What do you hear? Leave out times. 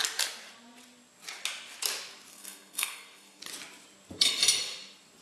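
A metal whisk stirring cake batter in a bowl, knocking and clinking against the bowl's sides in irregular strokes.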